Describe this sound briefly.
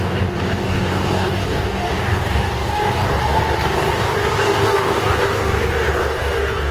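Small vintage tractor's engine running steadily as it drives past.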